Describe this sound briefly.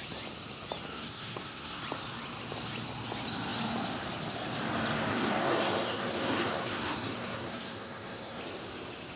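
A steady, high-pitched chorus of insects buzzing in the grass.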